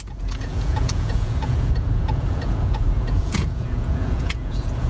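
Low rumble of a slow-moving car's engine and road noise heard inside the cabin, with light clicks about twice a second.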